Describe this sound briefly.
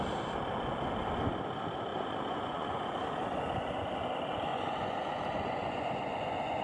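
Radio-controlled model heavy truck running, with a steady engine-like drone whose pitch rises and falls.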